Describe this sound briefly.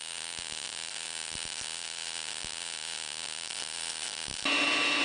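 Electric arc welding crackling irregularly.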